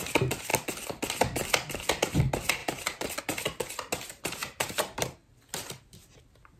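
A deck of tarot cards being shuffled by hand: a fast, dense patter of card-on-card clicks for about six seconds, then a couple of single taps as the shuffling stops.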